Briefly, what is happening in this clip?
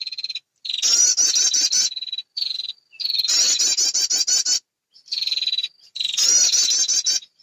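Bird-lure recording of a female prinia (perenjak) call.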